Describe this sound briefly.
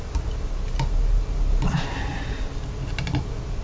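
Pliers clicking and scraping against the rim of an Audi A3 2.0 TDI throttle body housing as its edge is pressed and crimped over: a few scattered, irregular light clicks.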